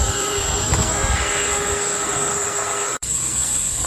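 Steady, high-pitched insect chorus of crickets, with a faint steady hum underneath that stops about three seconds in.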